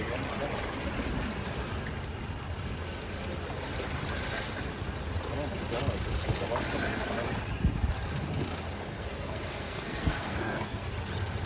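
A fishing boat moving slowly on open lake water: a steady low rumble of motor and water, with wind on the microphone. A few dull knocks come about seven and a half, ten and eleven seconds in.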